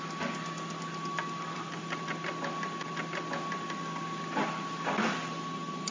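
A steady hum with scattered light clicks and one sharp metallic knock about five seconds in.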